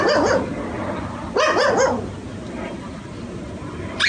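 Dog barking: a short run of barks at the start, two or three more about one and a half seconds in, and one short high yelp near the end.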